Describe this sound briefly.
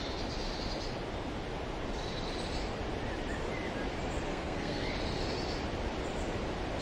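Outdoor nature ambience.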